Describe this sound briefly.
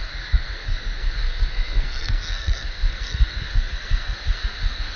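Shallow surf washing and sloshing close to the microphone, with many irregular low thuds of water against it.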